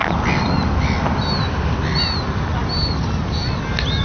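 A small bird chirping repeatedly in short high notes about once a second, over a steady low rumble, with two sharp clicks, one just after the start and one near the end.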